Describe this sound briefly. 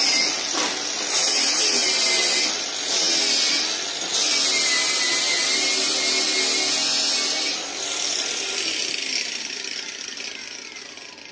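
Cordless angle grinder with a wire cup brush running and scrubbing a flux-core weld on steel plate, its sound dipping and rising as the brush bites.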